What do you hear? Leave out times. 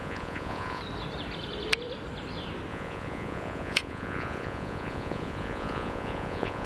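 Waterfowl calling faintly over steady background noise.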